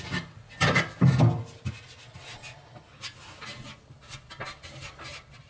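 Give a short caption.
Hand rubbing and rasping on a workpiece in irregular short strokes.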